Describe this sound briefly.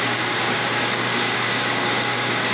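Electric polishing machine running steadily, its 8-inch hard felt wheel charged with diamond paste and a stone carving held against it: an even motor whir with a low hum and a few thin steady tones.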